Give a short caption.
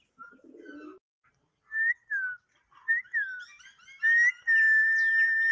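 Alexandrine parakeet whistling: a few short falling whistle notes.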